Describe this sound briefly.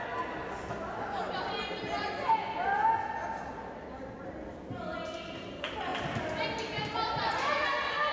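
Volleyball rally echoing in a gymnasium: the ball is struck and hits the floor several times, over players and spectators shouting and cheering.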